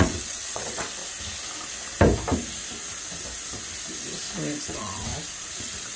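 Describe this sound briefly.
Kitchen faucet running steadily into a stainless steel sink, the water splashing in the basin. About six sharp knocks and clatters of handling in the sink are scattered through it.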